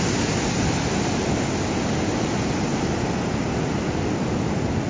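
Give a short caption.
Surf on a sandy beach.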